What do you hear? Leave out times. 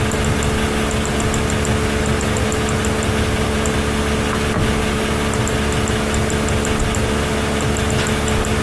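Computer mouse scroll wheel clicking in quick runs of ticks as a document is scrolled, over a steady low hum.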